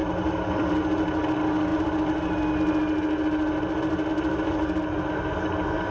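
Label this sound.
zipline trolley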